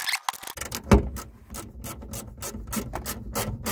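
Small clicks and scraping as screws are worked by hand into a plastic car speaker bracket, a few clicks a second, with one sharper knock about a second in.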